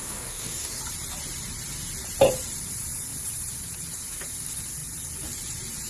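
Steady sizzling hiss of food cooking in pans on a gas stove, with one sharp knock a little under two and a half seconds in.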